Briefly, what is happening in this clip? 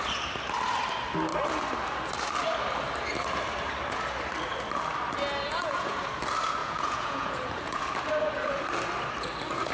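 Pickleball paddles striking a hard plastic pickleball in rallies.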